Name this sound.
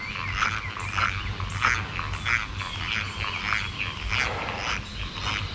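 fishing reel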